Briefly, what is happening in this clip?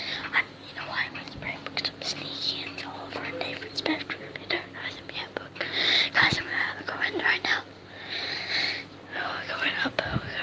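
A child whispering close to the phone's microphone in short breathy bursts, with a few knocks from the phone being handled.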